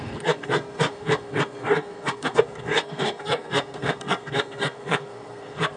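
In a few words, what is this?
file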